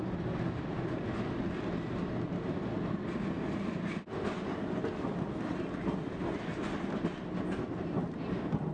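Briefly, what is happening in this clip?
Old Brisbane drop-centre electric tram running along the track, heard from inside its open-sided passenger section: a steady rumble of wheels on rail.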